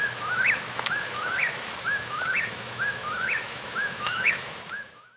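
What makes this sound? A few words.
animal call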